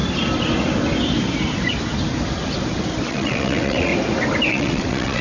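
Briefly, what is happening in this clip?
Small birds chirping faintly and irregularly over a low, steady background rumble of the surrounding city.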